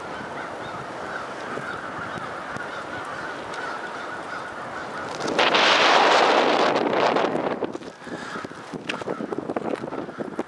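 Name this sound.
geese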